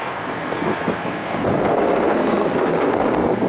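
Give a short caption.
Water rushing past the hull of a sailing trimaran under way, with wind buffeting the microphone.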